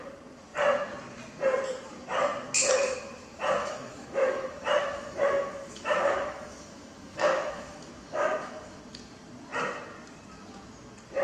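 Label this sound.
monkey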